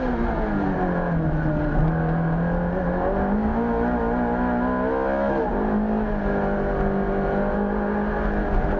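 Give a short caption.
Ferrari F430 GT3's V8 racing engine heard from inside the cockpit under hard acceleration.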